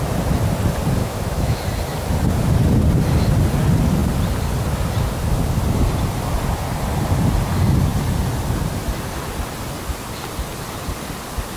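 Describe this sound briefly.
Wind buffeting the microphone outdoors, a low noise that rises and falls in gusts.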